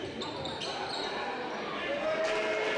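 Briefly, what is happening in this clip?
Live gym sound of a basketball game: a basketball dribbling on the hardwood court.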